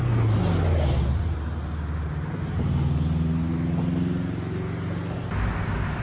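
Road traffic: a motor vehicle's engine drops in pitch as it goes by, then rises steadily as a vehicle accelerates away, over a steady hum of traffic. About five seconds in, the background changes abruptly to a brighter street hiss.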